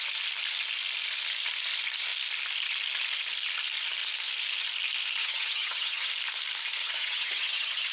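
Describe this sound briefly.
Sausages frying in hot oil in a frying pan: a steady sizzle with fine crackling.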